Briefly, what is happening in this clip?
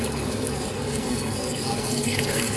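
Water pouring in a steady stream from a bottle's spout into a shallow resin water bowl, splashing and bubbling as the bowl fills.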